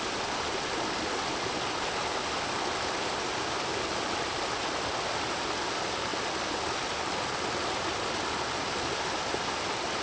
Soundscapes > Nature
Gulpha Campround Gorge Creek Closer
Nighttime ambiance recorded in the Gulpha Gorge Campground, Hot Springs National Park, AR, USA. Flowing Water can be heard. Close perspective. An Olympus LS-11 linear PCM recorder was used to record this 16-bit field audio recording.
babbling, brook, campground, creek, exterior, flowing, outdoors, stream, water